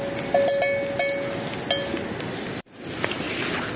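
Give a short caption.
Footsteps and rustling over dry grass and straw.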